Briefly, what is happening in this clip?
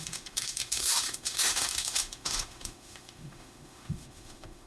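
Trading cards being handled on a table.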